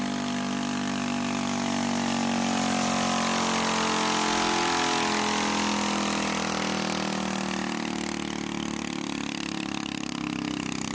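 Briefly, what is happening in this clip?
Modified garden tractor engine running hard under load as it drags a weight-transfer pulling sled, a loud steady engine note whose pitch slowly sags and recovers over the pull.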